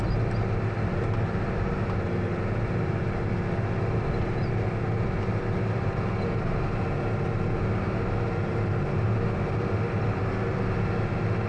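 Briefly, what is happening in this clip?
John Deere tractor's engine running steadily under load, heard from inside the closed cab, with a steady whine over the drone.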